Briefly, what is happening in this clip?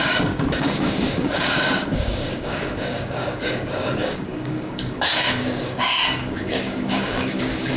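A boy breathing hard through his mouth, with sharp gasps and heavy breaths.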